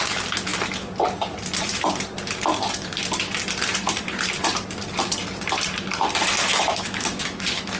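A block of cheese grated by hand on a small handheld metal grater: a run of rasping scrapes, roughly one to two strokes a second, with light clicks as the grater knocks against the bowl.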